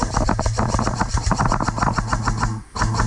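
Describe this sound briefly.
Airsoft gun firing on full auto.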